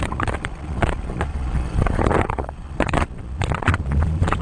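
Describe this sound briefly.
Wind buffeting the microphone of a moving vehicle over a low rumble of engine and road noise. The gusts swell and dip unevenly throughout.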